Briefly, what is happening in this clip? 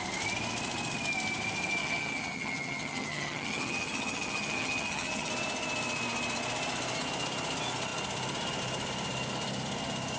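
Caterpillar 631E wheel tractor-scrapers running their diesel engines as they drive over the dirt.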